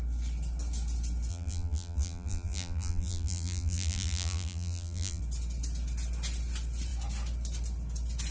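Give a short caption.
Dogs scrabbling and jumping about on concrete and dry leaves: a dense run of light clicks and rustles over a steady low hum.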